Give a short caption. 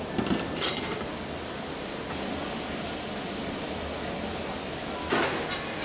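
Steady kitchen background noise with a few short clinks and knocks of utensils against stainless-steel bowls.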